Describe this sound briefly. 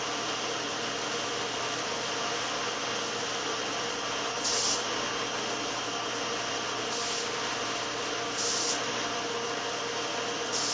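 Sata MiniJet mini spray gun hissing as it sprays urethane clear coat.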